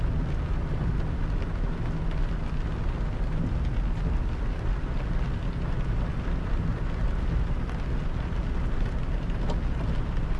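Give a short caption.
A car driving on a rain-soaked expressway: a steady low rumble of tyres and engine, with the hiss of rain and spray and a few faint ticks of drops.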